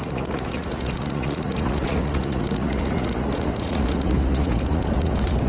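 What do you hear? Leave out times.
Road noise heard from inside a moving car: a steady low rumble of tyres and engine, with wind rushing past the vehicle.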